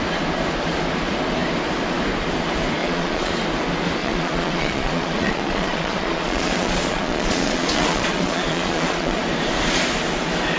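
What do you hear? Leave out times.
Steady, even hiss of room noise.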